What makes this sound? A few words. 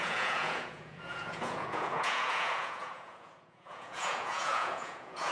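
metal roofing sheet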